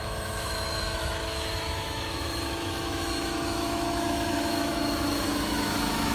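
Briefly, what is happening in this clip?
Radio-controlled 600-size scale UH-1N model helicopter in flight, its rotor and drive running with a steady high whine. The tone swells and shifts as the helicopter passes back and forth.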